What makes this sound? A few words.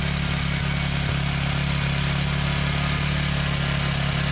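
edger engine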